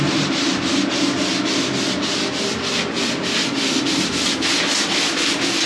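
Hand sanding of fairing filler on a cabin wall with a sanding block, rubbing back and forth at about four strokes a second. The sanding works through a blue guide coat to show up the low spots in the fairing.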